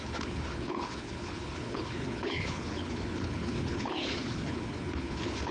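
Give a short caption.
Tennis ball being hit back and forth with rackets in a baseline rally.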